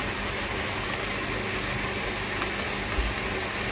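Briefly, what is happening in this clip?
Bacon slices sizzling in a nonstick frying pan.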